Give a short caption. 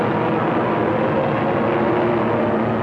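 Propeller aircraft engine drone, loud and steady with its pitch slowly shifting.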